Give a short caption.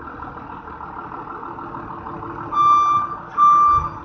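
A forklift's engine running under load while it carries a heavy steel plate, rising in three louder surges as it works.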